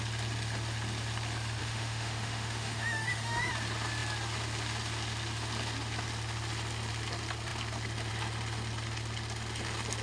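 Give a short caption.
Concrete mixer truck's diesel engine running steadily, turning the drum while wet concrete slides down the discharge chute.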